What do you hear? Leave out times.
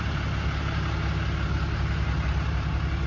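A vehicle engine idling with a steady low hum.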